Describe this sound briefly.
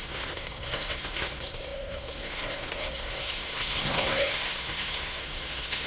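Cubed raw chicken sizzling and crackling in hot oil in a wok as the pieces are dropped in.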